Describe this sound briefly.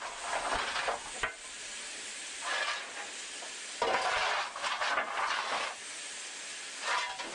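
Steam locomotive, the GWR King class 4-6-0 No. 6023, running with a steady hiss of steam.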